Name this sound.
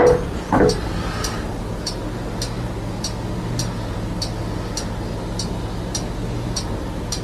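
ticking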